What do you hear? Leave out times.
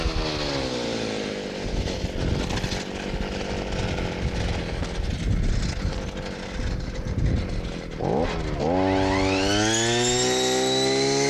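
Small engine of a shoulder-slung brush-cutter-type wheat reaper.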